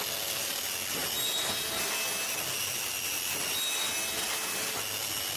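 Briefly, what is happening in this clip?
KN95 mask-making machine running: a steady mechanical noise.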